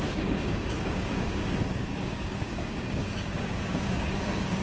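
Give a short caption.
Loaded freight train of covered hopper cars rolling past close by: a steady rumble with the clatter of steel wheels over the rails.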